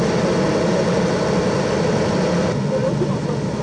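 Dagartech DGVS 450 diesel generator set, a 450 kVA unit, running steadily.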